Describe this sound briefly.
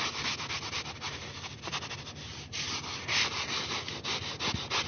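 A 6-inch leather and vinyl cleaning brush scrubbing seat-back upholstery in quick back-and-forth strokes, a continuous scratchy brushing.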